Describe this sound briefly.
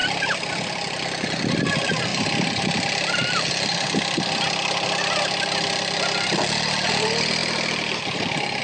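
Massey Ferguson 1035 DI tractor's three-cylinder diesel engine running steadily at low revs while pulling a trailer loaded with logs, with a few knocks from the rig.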